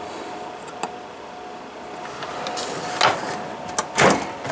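Toolbox drawers and tools being handled: a faint click about a second in, then two sharp clacks near the end, over a faint steady hum.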